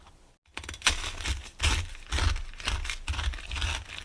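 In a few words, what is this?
bread crust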